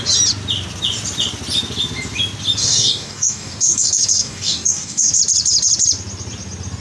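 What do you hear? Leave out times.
Male sunbird (sogok ontong) singing in short bursts of fast, high-pitched chirping trills, about eight to ten bursts with short pauses between.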